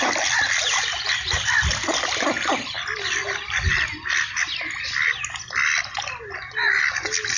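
A flock of domestic ducks dabbling and splashing in shallow water as they feed, a busy run of small wet splashes and bill clicks. Soft, low duck calls come in over the second half.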